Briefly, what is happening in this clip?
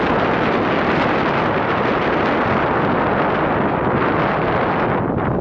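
Wind blowing over the microphone.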